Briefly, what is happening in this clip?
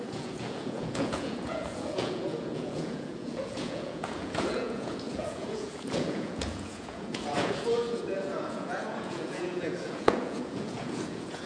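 Sparring boxers' gloves landing punches: irregular thuds and slaps scattered throughout.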